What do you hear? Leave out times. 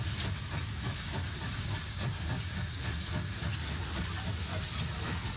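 1927 Baldwin 2-8-0 Consolidation steam locomotive hissing steam steadily, over a steady low rumble.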